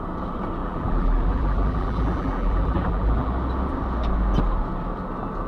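Car engine and road noise heard from inside the car's cabin on a dashcam's microphone, steady, with a deeper rumble swelling from about a second in until near the end and a few faint ticks.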